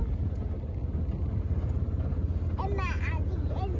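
Steady low rumble of a farm vehicle running, with wind on the microphone. Short voice-like calls that rise and fall come right at the start and again about three seconds in.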